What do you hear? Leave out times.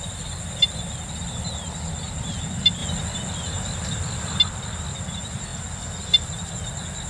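Evening insect chorus: a steady high trill with faster pulsing chirps beneath it, over a low rumble.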